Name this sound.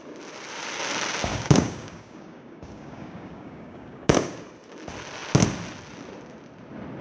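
fireworks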